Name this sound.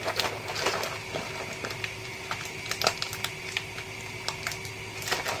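plastic packet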